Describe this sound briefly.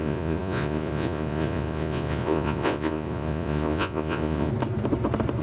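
Small irregular metallic clicks and ticks of a screwdriver working the Z-axis gib adjustment screw on a Tormach PCNC 770 CNC mill, over a steady low hum.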